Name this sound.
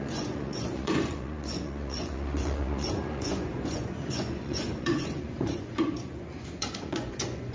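ratchet wrench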